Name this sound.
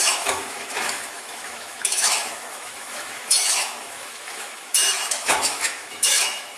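stirring pan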